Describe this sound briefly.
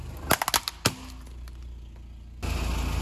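A car rolling slowly over soda bottles and other objects: a low rumble of engine and tyres with crackling and crunching, and several sharp loud pops as things burst under the wheels. The sound changes abruptly several times.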